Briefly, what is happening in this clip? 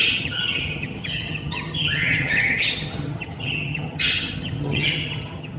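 Newly hatched budgerigar chicks cheeping steadily in the nest box.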